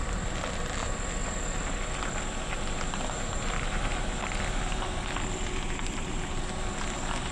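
Kia Picanto hatchback running at low speed as it creeps slowly into a parking space, under a steady hiss of outdoor noise with scattered small crackles.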